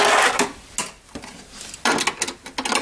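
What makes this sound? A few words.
fingerboard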